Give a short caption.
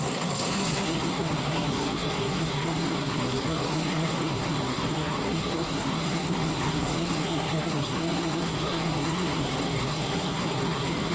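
Single-straw packaging machine with printing running steadily: a rapid, even mechanical clatter over a low hum.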